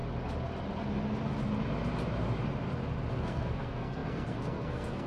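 Interior sound of a 2007 Scania CN270UB city bus on the move: its Scania DC9 five-cylinder diesel engine running under way, with the engine note rising briefly about half a second in.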